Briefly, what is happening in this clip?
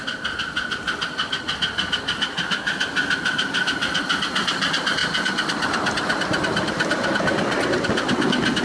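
Miniature live-steam GWR pannier tank locomotive chuffing as it pulls a riding car along the garden track.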